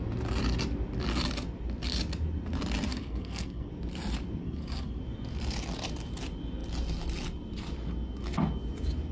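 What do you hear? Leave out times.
A knife cutting into the crisp, breadcrumb-coated crust of freshly fried soy-mince fritters: a run of irregular crackling and scraping strokes, with one sharp tap late on.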